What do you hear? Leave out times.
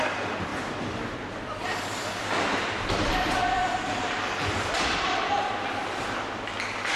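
Ice hockey play on an indoor rink: skates scraping the ice, with many sharp knocks and thuds of sticks, puck and boards scattered throughout.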